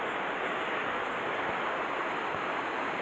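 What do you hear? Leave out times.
Shallow mountain stream rushing steadily over rocks and riffles, a continuous even wash of water.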